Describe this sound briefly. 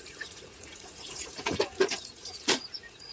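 Cooked glutinous rice being washed by hand in water, with birds chirping throughout.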